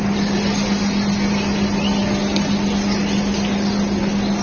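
Steady electrical hum of a standing three-phase ICF Medha EMU train, a constant low tone over a faint even hiss.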